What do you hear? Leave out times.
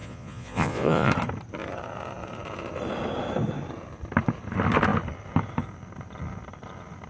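Coolant running out of the drain of a BMW E36 radiator into a drain pan.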